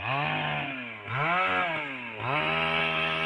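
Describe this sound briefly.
Chainsaw revving up and falling back to idle over and over, about a dozen times, with some stretches held at full speed as it cuts pine wood.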